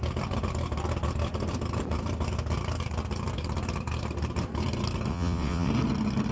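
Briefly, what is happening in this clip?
Classic Mopar drag cars' engines idling with a steady low rumble, swelling slightly now and then as a car is blipped or rolls past.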